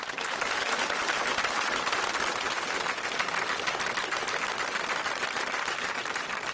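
Studio audience applauding: many hands clapping, starting suddenly and holding steady.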